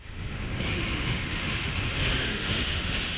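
Wind rushing over the camera microphone while a dirt bike engine revs, its pitch dipping and rising about two and a half seconds in. A sudden loud bang comes near the end.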